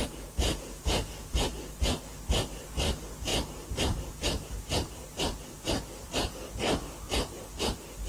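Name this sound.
breathing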